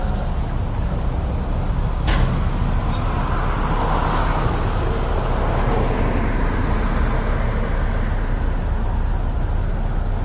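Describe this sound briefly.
MLW S-13u diesel end-cab switcher locomotive running steadily as it hauls a freight train, with a low engine rumble.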